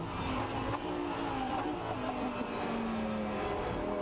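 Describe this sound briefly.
Lamborghini Huracán Super Trofeo's V10 race engine, heard from inside the cockpit at racing speed.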